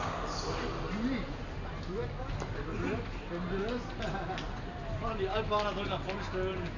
betrieb in der eingangshalle des dortmunder hbf am frühen abend
soundmap nrw: topographic field recordings & social ambiences
hbf, eingangshalle